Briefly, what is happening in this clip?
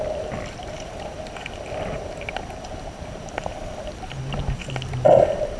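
Muffled sound of shallow water moving around a submerged camera, with a few knocks and bumps on the camera housing.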